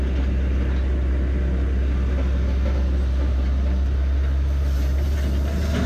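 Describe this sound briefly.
Diesel engine and hydraulics of a tracked excavator heard from inside its cab, a loud steady low drone that changes pitch a few times as the machine works, with a few sharp knocks now and then.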